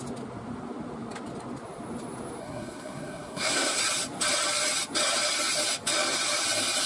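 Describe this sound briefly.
Wood lathe spinning a mulberry bowl while a turning tool cuts its inside, a loud hissing scrape.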